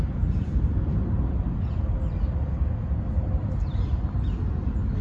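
Outdoor background: a steady low rumble with a few faint, short bird chirps scattered through it.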